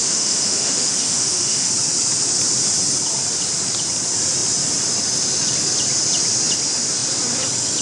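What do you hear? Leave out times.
Steady high-pitched buzz of an insect chorus, with faint scattered clicks over it.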